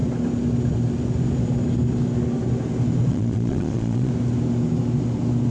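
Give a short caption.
Airliner cabin noise in flight.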